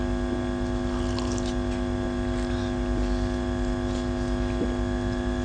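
Steady electrical mains hum in the microphone's sound system, a constant buzzy drone, with a few faint clicks now and then.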